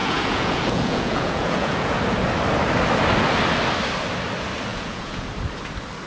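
Ocean surf washing up a sandy beach, a steady wash that swells around the middle and eases off toward the end, with wind buffeting the microphone.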